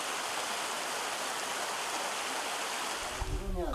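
Mountain stream running over rocks: a steady rushing of water. Near the end it gives way to a low rumble and a voice.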